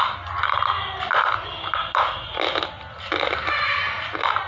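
Black slate triangle pieces being crunched and chewed between the teeth: a run of sharp, irregular cracks and crunches, about two a second.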